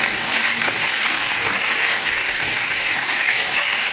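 Chicken pieces frying in a pan of hot oil, a steady sizzle. The chicken is fully fried.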